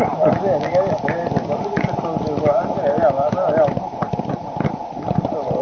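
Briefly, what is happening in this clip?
Irregular dull thuds of several footballs being juggled and kicked on artificial turf, with indistinct chatter of players' voices throughout.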